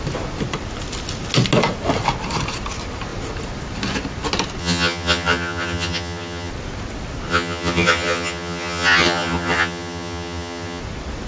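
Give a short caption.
Scattered small clicks, taps and rattles of a plastic jar lid and its wire electrodes being handled and lifted out of a nickel-plating bath.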